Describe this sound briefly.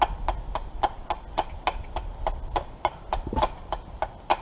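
Knife whittling a small piece of wood by hand.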